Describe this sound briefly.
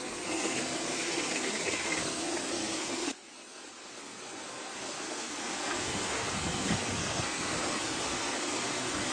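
Steady rushing of a forest stream.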